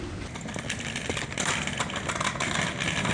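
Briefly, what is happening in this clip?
Two kick scooters' small hard wheels rolling over rough, cracked asphalt.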